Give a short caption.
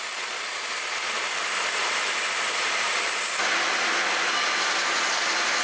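Bandsaw running and cutting a thin piece of oak.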